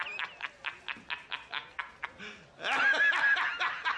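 A man laughing hard in rapid ha-ha-ha pulses, about five a second, swelling into a louder, shriller stretch of laughter about two and a half seconds in.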